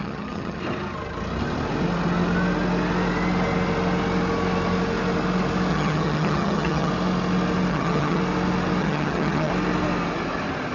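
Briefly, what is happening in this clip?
Diesel engine of a LEHMAN ZL926P wheel loader running while its grapple boom lifts a load of wood.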